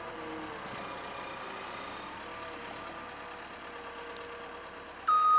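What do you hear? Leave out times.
Caterpillar M315D wheeled excavator's diesel engine running.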